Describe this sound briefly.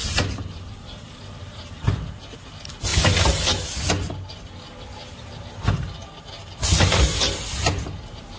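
Five-lane powder stick-pack fill-and-seal machine running through its cycle.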